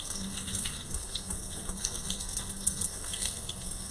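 Stuffed artichokes frying top-down in a hot cast-iron skillet: a steady sizzle with a scatter of fine crackles as the egg-and-breadcrumb stuffing browns and seals.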